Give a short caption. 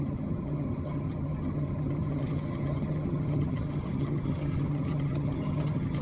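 Jet airliner cabin noise during the landing rollout.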